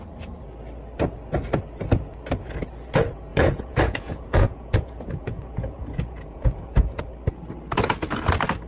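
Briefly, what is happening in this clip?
Items being set into clear plastic fridge organizer bins: a long run of sharp clicks, taps and knocks of bottles, cartons and packets against plastic.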